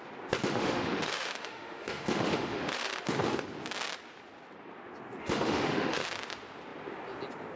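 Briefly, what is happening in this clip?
A 21-shot fireworks cake firing.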